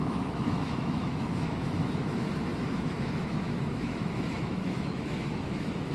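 Freight train cars rolling steadily past on the rails: centerbeam flatcars, a covered hopper and tank cars going by with an even, continuous rolling noise.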